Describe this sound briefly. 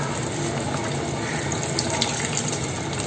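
Thin, watery gravy of a potato, pointed gourd and paneer curry simmering in a kadhai: a steady low hiss, with a few light ticks.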